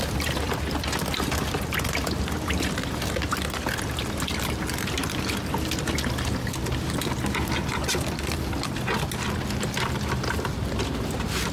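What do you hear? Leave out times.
Young raccoons paddling and pawing through water in a shallow plastic tub: splashing and trickling, with many small sharp clicks and taps throughout.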